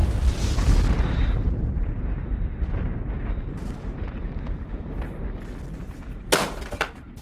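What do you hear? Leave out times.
Vehicle reversing beeps.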